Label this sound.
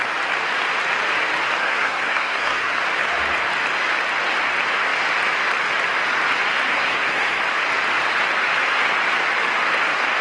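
applause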